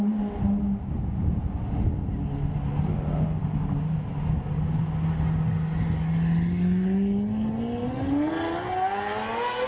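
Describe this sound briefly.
Lamborghini Aventador SVJ's V12 breathing through a Gintani exhaust, rolling by at low revs with a steady drone.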